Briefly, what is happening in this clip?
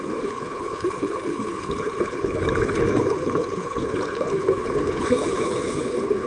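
Scuba regulator breathing recorded underwater.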